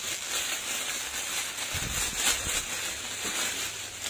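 Clear plastic packaging bag crinkling and rustling steadily as it is handled and a jacket is pulled out of it.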